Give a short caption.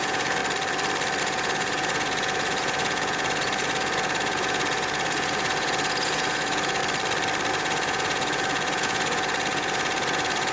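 8 mm film projector running steadily: a constant mechanical motor hum with a steady tone, unchanging throughout.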